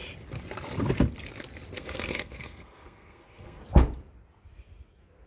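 Rustling and handling noise, with a single sharp thump about four seconds in.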